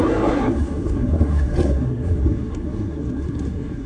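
Audi car engine heard from inside the cabin, revving up under acceleration with its pitch rising, then dropping away less than a second in to a steady low rumble.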